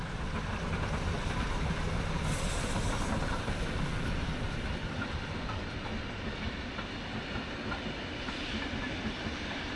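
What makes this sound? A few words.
train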